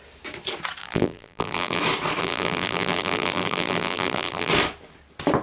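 A wire brush scrubbed back and forth along a steel chainsaw chain in rapid strokes for about three seconds, cleaning grime off the side plates, after a few light rattles of the chain being handled.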